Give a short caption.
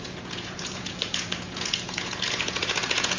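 A foil packet of matzo ball mix crinkling and crackling continuously as it is opened and its dry mix shaken out into a plastic bowl, over a faint steady low hum.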